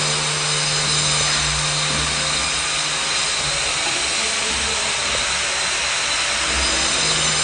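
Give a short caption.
An electric power tool running steadily under load.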